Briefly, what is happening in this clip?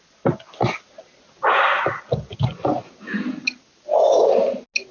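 A person's faint breathing and sighs close to the microphone.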